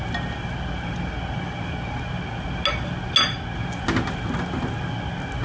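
Soft wet sounds of a floured fish fillet being turned in beaten egg in a ceramic bowl, with two sharp clinks against the bowl about halfway through, the second louder and briefly ringing, over a steady background hum.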